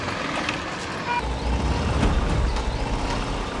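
Motorbike engines running on a street, with a deeper, louder rumble setting in about one and a half seconds in.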